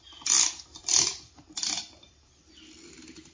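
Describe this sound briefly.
Hand ratchet wrench tightening a bolt on a steel tubing clamp.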